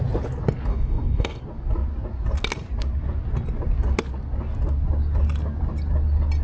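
Irregular sharp knocks and clinks, about a dozen spread unevenly, of a blade hacking open a mature coconut, over a steady low rumble.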